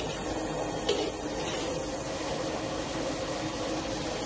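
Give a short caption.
Stir-frying in a wok over a gas burner: a steady hiss.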